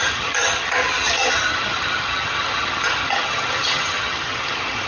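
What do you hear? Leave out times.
Spoon clinking and scraping against a bowl while scooping up the last of a soup. The clinks come in bursts of quick strikes.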